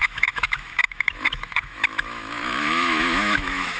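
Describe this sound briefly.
2013 Honda CRF250R's single-cylinder four-stroke engine revving up and down again and again as the bike is ridden hard over a motocross track, heard from a helmet-mounted camera with steady wind noise.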